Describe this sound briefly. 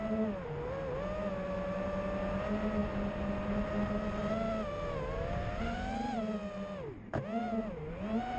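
FPV racing quadcopter's Brother Hobby 2306 2450kv brushless motors and propellers whining as it flies, recorded on board, the pitch rising and falling again and again with the throttle.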